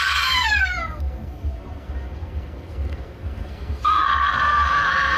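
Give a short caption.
A woman screaming in a possession trance.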